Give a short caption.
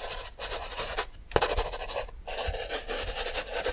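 Marker scratching across a board in continuous writing strokes, broken by a few brief pauses where it lifts.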